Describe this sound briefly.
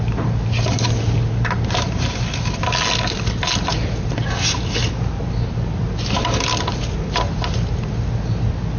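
A small hand ratchet running in the tiny 8 mm bolts of the neutral safety switch on a Ford E350 automatic transmission: scattered light clicks and metal scrapes.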